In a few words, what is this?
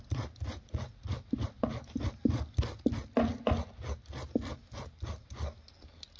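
knife blade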